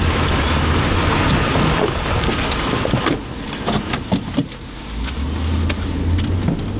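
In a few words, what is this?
pickup truck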